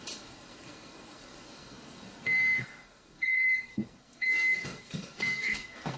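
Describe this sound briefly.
Coffee pouring from a drip coffee maker's carafe into a mug, with a few knocks of crockery.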